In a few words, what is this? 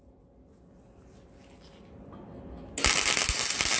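welder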